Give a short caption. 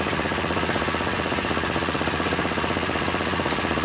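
A boat engine running steadily on board, an even mechanical drone that holds the same level and pitch throughout.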